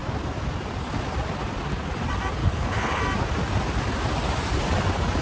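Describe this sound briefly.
Steady hiss and rumble of a car driving on a rain-wet road.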